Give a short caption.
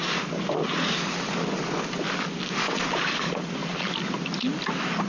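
Light clicks and knocks of a fishing rod and sabiki rig being handled against a plastic kayak.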